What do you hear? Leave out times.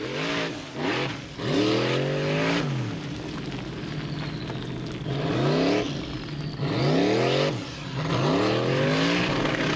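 Formula Offroad buggy's engine at full race power, revving hard.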